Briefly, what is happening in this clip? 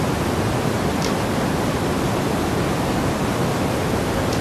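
Steady hiss of the recording's background noise.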